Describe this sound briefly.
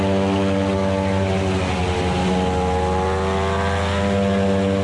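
A silage cutter and the engine driving it, running steadily while green corn stalks are fed in. The engine's drone sags in pitch and recovers several times as it takes load.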